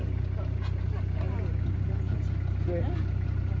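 A nearby 4x4 engine idling steadily, a low even hum, with brief voices over it.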